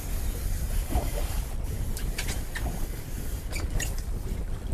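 Wind buffeting the microphone in a steady low rumble over choppy water around a small boat, with a few scattered sharp ticks and taps.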